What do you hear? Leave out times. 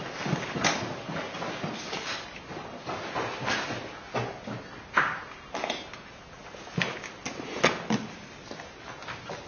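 Scattered sharp knocks and pops at irregular intervals, along with footsteps, in a large hall.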